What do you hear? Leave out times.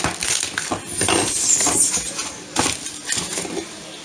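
Plastic cling film being pulled off its roll and stretched around a pot and glass lid, in repeated crackling, rustling pulls with sharp clicks.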